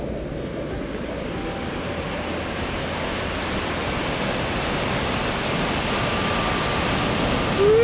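Steady rush of breaking ocean surf, with wind on the microphone. Near the end a person lets out a long held call.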